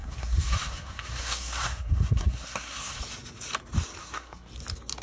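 Paper pages of a handmade junk journal being turned by hand: soft rustling and light ticks of paper, with three dull thumps as pages are laid down.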